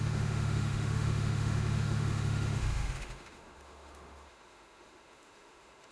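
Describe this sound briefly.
Rain falling steadily.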